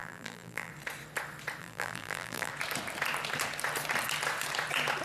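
Audience clapping: scattered single claps at first, filling out into fuller applause after about two seconds.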